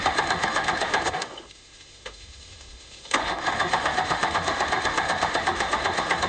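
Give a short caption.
Two-stroke outboard motor being cranked over by its electric starter in a cold-start attempt without starter fluid.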